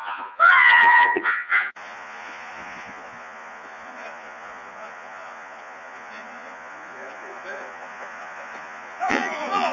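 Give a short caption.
A sudden sharp bang as a wooden prank box snaps open, followed at once by loud, pulsing laughter and shouting from the startled group.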